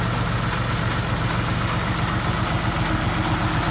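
Ashok Leyland tourist bus's diesel engine idling steadily, just cold-started after standing unstarted for about three to four months.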